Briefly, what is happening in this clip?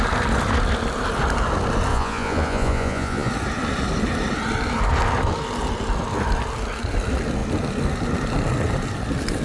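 Wind rumbling on the microphone of a camera carried on a moving bicycle.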